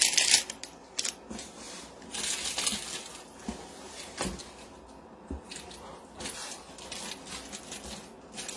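Brief crinkle of plastic packaging, then quiet shuffling with a scattered series of light knocks as packaged craft supplies are moved about and picked up.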